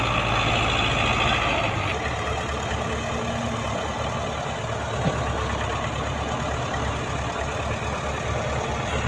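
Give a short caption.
Tractor diesel engines running under heavy load as a loaded sugarcane trolley is pushed and pulled.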